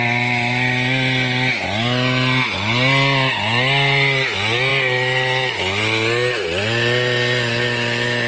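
Stihl MS 382 two-stroke chainsaw running at high revs as it cuts through a log, its engine note dipping briefly and picking back up about six times under the load of the cut.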